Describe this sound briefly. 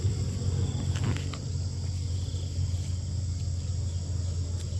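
Steady cricket and insect buzzing over the low drone of a twin-engine turboprop airliner passing overhead.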